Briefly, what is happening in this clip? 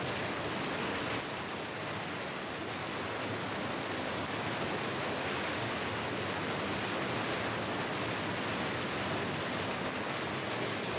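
Long strings of firecrackers going off as a dense, unbroken crackle, the plough-firecracker barrage (犁炮) set off ahead of Mazu palanquins in a temple procession.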